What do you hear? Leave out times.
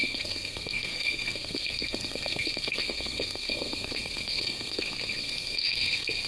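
Hydrophone recording of a school of wild porpoises underwater: faint, rapid trains of clicks over a steady hiss.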